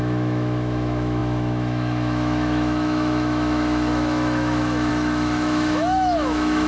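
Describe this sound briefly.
Yamaha 40 hp outboard motor running steadily at speed, pushing a small speedboat across the sea, a loud even drone that holds one pitch throughout.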